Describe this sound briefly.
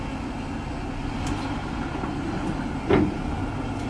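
Engine of a lifted Jeep Gladiator running at low revs as it crawls over slickrock.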